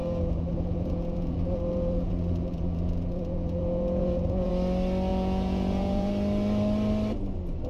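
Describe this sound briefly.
Nissan SR20DET turbocharged four-cylinder pulling hard under load inside the car's cabin, its pitch climbing steadily as the revs rise.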